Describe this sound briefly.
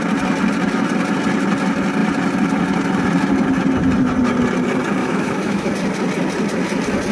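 Home-built flat-die pellet mill running steadily under its drive motor while feed is being pressed into pellets: a loud, even machine drone with a steady low hum.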